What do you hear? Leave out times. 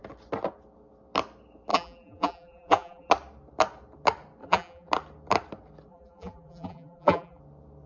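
Silicone push-pop bubble fidget toys (pop-its) being pressed bubble by bubble with the fingertips.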